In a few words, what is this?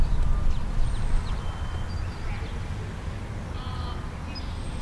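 golf putt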